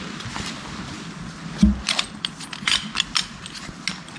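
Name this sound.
tent pole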